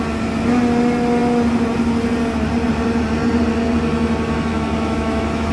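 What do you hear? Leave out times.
Hyundai R215L excavator's diesel engine and hydraulic system running under load while the boom is raised and lowered; the tone steps up and down several times as the hydraulic controls are worked. The boom is lifting again now that its stuck control-valve spool has been cleared.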